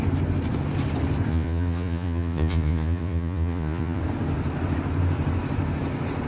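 Engine of a concrete-mixing and hoisting machine running steadily, a low even drone, with a faint knock or two from the work on the slab.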